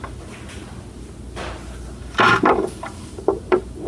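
Handling noise from fingers on a phone: a rubbing thump a little past halfway, then two short light clicks.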